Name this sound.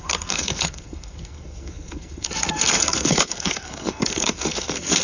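rustling leaves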